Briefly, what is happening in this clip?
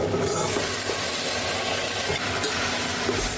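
Chicken pieces sizzling in hot oil in a frying pan.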